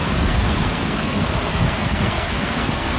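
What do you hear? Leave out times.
Waterfall plunging into its pool: a steady, unbroken rush of falling water.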